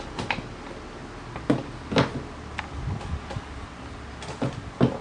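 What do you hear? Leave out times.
A few separate light knocks and clicks from a sneaker being handled and set on a glass-topped kitchen scale to weigh it.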